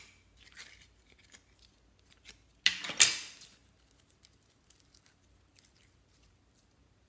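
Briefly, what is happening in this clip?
Hard plastic slime containers being handled and opened: a string of short clicks, snaps and crackles.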